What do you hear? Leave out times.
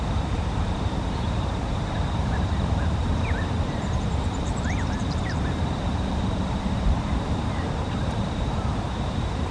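Outdoor ambience: a steady low rumble.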